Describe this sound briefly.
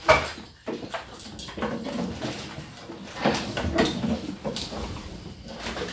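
Macaw playing in hanging wooden-block and rope toys.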